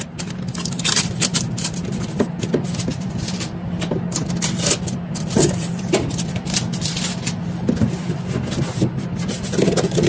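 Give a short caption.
Plastic food containers and a plastic bag handled and set into a refrigerator's crisper drawer and shelves: irregular clicks, knocks and rustling, over a steady low hum.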